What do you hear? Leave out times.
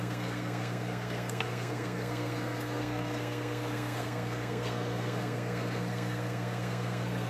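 Steady electrical hum of running aquarium equipment, over a faint even hiss.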